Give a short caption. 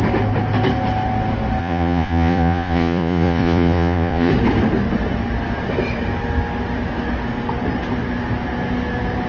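Running noise of a JR E231-0 series train, heard from inside a motor car.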